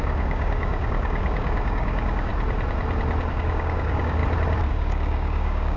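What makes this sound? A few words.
aircraft engine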